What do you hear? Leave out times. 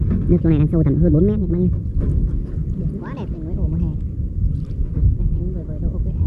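Wind buffeting the microphone, a low rumble throughout.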